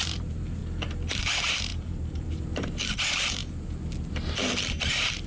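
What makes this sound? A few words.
impact driver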